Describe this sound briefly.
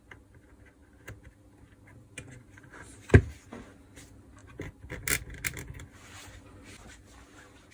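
Small clicks and rubbing of wires and plastic parts being handled in an open jigsaw housing.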